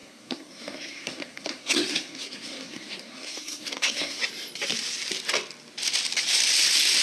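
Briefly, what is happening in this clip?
Clear plastic packaging bag around a cable crinkling and rustling as it is handled.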